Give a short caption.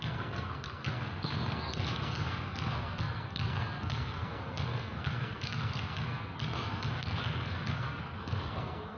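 Basketballs bouncing on a hardwood gym floor, with irregular thuds following one another throughout, over a steady low rumble.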